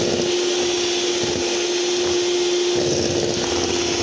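Electric mixer running steadily in a stainless steel bowl, beating cookie dough with one constant hum.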